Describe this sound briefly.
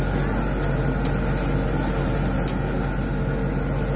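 Steady hum and hiss of a burger grill station with patties cooking over open flames, broken by a few sharp clicks of a metal spatula against the grill grate.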